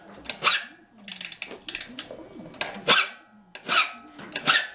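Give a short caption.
A metal file rasping across a bicycle freehub body in repeated short strokes, skimming off the raised lumps where the sprockets had dug into the splines.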